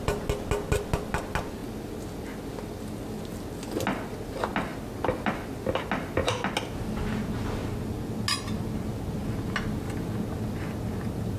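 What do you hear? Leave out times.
Citrus zest being grated on a rasp grater: a sharp click.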